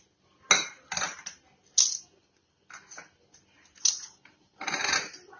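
Chopped dry fruits and raisins tipped from small bowls into a white ceramic bowl: several sharp clinks of dish against dish, then, about four and a half seconds in, a short rattle of the pieces pouring in.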